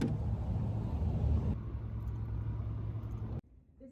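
Street traffic: a car going by, a steady rush of engine and tyre noise with a low hum, cutting off suddenly near the end.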